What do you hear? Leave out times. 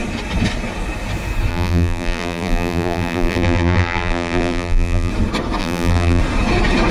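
Pivot Switchblade mountain bike rolling down a dry, loose dirt trail: tyres rumbling over sand and rocks and the bike rattling over bumps, with wind buffeting the microphone. The noise is steady but rises and falls with the terrain.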